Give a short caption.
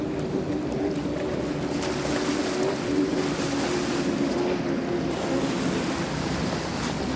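Mercury Racing 450R supercharged V8 outboards on racing catamarans running past at full speed.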